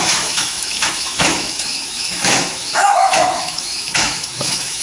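Chopped garlic frying in hot oil in a nonstick kadai, sizzling as a wooden spatula scrapes and stirs it. Twice, at the start and about two and a half seconds in, a short bark-like call sounds over it.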